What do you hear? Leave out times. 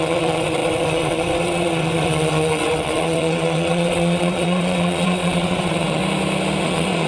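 F450 quadcopter's four brushless electric motors and propellers buzzing steadily, heard close up from the camera mounted on the craft.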